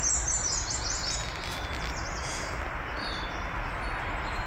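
Small birds chirping and twittering in repeated short high notes over a steady low background rumble of outdoor noise.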